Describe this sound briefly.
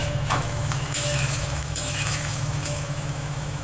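A steel spoon clinking and scraping against a tava as ghee is spread over a roasting puran poli.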